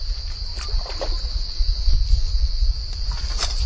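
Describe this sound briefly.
Steady high-pitched insect chirring, with wind rumbling on the microphone.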